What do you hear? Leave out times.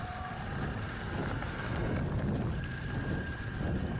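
Electric mountain bike in motion: the Shimano E8000 mid-drive motor whines steadily, its pitch shifting slightly with pedalling, over tyre rumble on a dirt and leaf-covered trail and wind on the microphone.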